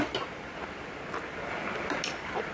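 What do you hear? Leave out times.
Eating at a table: chewing, with a metal spoon and fork clinking and scraping on a plate in scattered short clicks, over steady background noise.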